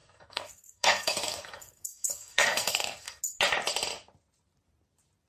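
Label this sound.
plastic cup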